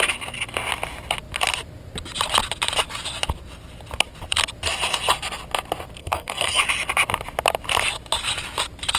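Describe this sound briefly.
Handling noise from hands fiddling with a GoPro on a suction-cup mount atop a helmet.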